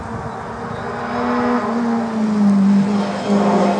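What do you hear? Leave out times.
Rally car engine at high revs sweeping past.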